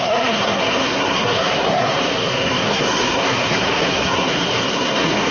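Narrow-gauge steam locomotive and its train approaching at low speed, a steady distant running noise. A thin steady tone sounds briefly at the start and again about two seconds in.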